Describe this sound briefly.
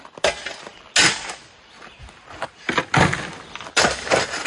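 Digging tool biting into rocky gravel: a series of sharp, irregularly spaced crunching strikes as steel hits stones and packed gravel.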